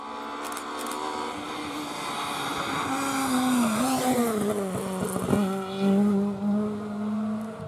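Renault Clio III rally car coming up at speed, its engine note climbing, then falling in pitch through the middle, with a few sharp cracks. It is loudest as it comes close, holds a steady note, and cuts off suddenly near the end.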